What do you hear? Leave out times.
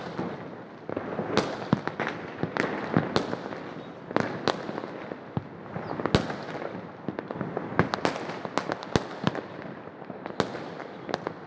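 Diwali fireworks and firecrackers going off all around.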